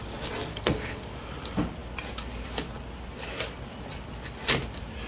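A stiff-bladed fillet knife working through the hard, armored scales and skin of a longnose gar as the skin is bent open, making irregular small clicks and crackles, with one sharper click about three-quarters of the way through.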